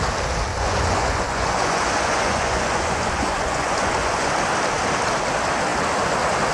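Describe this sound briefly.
Mountain stream rushing over stones: a steady rush of water.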